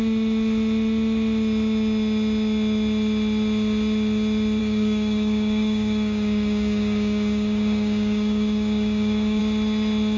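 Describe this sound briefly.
Supertigre G51 two-stroke glow engine of an RC model plane running steadily in flight, heard from a camera on the plane.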